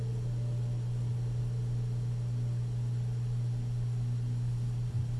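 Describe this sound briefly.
A steady low hum that holds one pitch throughout, with nothing else standing out.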